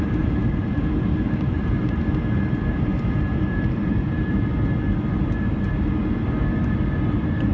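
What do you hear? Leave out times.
Airbus A320's IAE V2500 jet engines heard from inside the cabin over the wing as the airliner taxis.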